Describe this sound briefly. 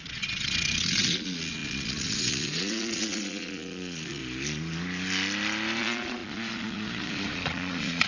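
Porsche 906 race car engine being driven and revved, its pitch climbing and falling again and again as the throttle is opened and closed.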